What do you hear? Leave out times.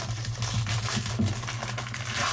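A shiny foil trading-card pack wrapper, a Panini Encased football pack, being torn open and crinkled by hand, a quick run of small crackles.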